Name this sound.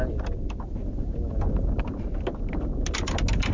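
boat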